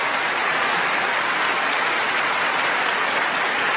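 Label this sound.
audience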